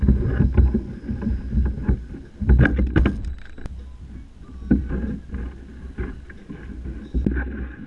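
Knocks and thumps on a plastic sit-on-top kayak's deck and hull as a gar is handled on it, over a low rumble. A dense cluster of sharp knocks comes about three seconds in, with single knocks scattered elsewhere.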